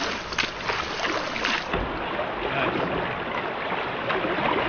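Fast river water rushing and splashing around a canoe being paddled, with short splashes from the paddle strokes.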